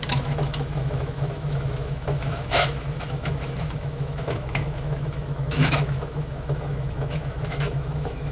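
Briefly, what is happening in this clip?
Pot of salted water at a boil with oyster mushrooms blanching in a stainless mesh strainer insert: steady bubbling with scattered irregular pops and clicks over a low steady hum.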